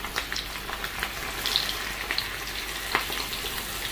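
Breadcrumb-coated prawns deep-frying in hot oil: a steady sizzle with scattered pops and crackles.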